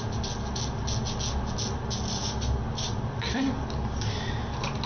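Gem Pushbutton single-edge safety razor scraping across lathered stubble on the upper lip in a run of short, scratchy strokes, over a steady low hum. A brief louder sound comes about three seconds in.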